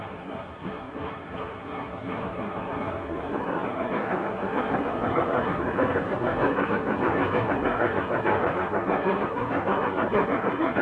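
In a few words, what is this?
train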